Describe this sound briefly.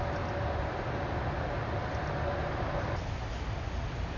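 Steady low machinery rumble of a paint shop.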